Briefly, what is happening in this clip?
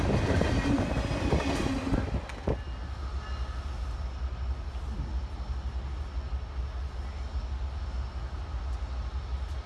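A train passing close by, its wheels running loudly on the rails with a steady drone.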